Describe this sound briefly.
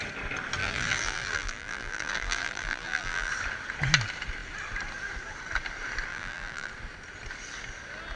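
Ice hockey faceoff and play on outdoor ice.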